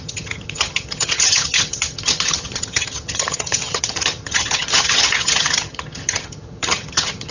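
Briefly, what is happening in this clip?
Plastic candy wrappers crinkling and tearing in the hands in irregular bursts of crackles, as a Ricolino Mini Paleta Payaso bag and a lollipop's wrapper are opened.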